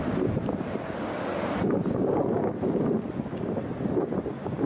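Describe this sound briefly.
Road traffic noise from a busy street, a shifting rush of passing cars with wind buffeting the microphone.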